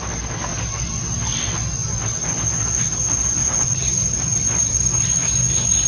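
Insects droning in a steady high-pitched whine that grows louder toward the end, with a few faint clicks near the end.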